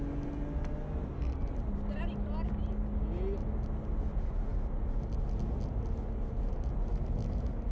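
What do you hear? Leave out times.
BMW E36 320i's inline-six engine heard from inside the cabin under hard driving, its note rising and falling repeatedly as it accelerates and changes gear, over steady road noise.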